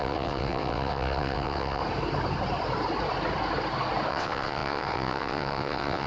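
Steady background noise: an even hiss with a low hum underneath, unchanging throughout.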